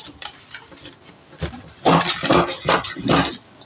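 Steel scissors snipping through brown pattern paper: about four quick cuts half a second apart in the second half, after a quiet start.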